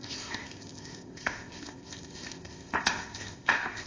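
Metal spoon stirring a thick chili-and-soybean-paste sauce in a ceramic bowl, quiet at first, then a few sharp clinks of the spoon against the bowl in the last second and a half.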